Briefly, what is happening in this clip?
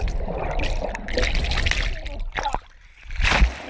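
Pool water splashing and sloshing around a camera held underwater, with a few sudden low thumps.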